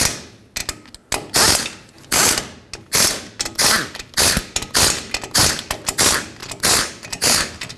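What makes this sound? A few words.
air ratchet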